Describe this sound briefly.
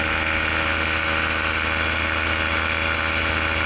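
Powered paraglider's paramotor engine and propeller running steadily in flight.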